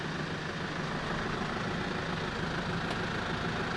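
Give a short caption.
Mitsubishi Triton pickup's engine idling steadily.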